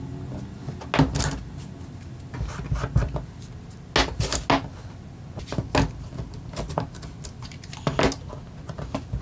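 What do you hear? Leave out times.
Bench-work handling sounds: wooden blocks knocked and slid on a wooden workbench, and an Irwin one-handed bar clamp clicking as it is squeezed tight on the glued blocks. Scattered sharp clicks and knocks, some in quick clusters.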